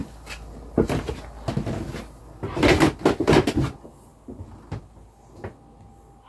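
A string of wooden knocks and thumps as someone climbs down wooden companionway steps into a small yacht cabin. The sharpest knock comes right at the start and the heaviest cluster about two and a half to three and a half seconds in, then a few faint ticks.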